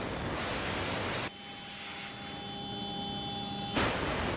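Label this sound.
CNC router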